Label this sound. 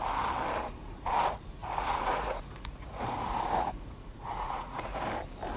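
hairbrush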